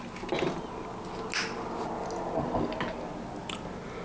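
Eating sounds while chewing fried Chinese takeout and handling chopsticks: quiet chewing with a few scattered sharp clicks and smacks, the sharpest about a second in.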